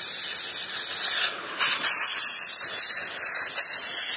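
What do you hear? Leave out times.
CNC laser tube cutter working on rectangular steel tubing.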